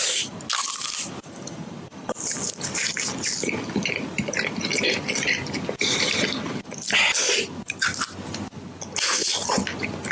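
Close-miked ASMR mouth sounds: many small wet lip and tongue clicks, broken by several short, loud breathy hissing bursts.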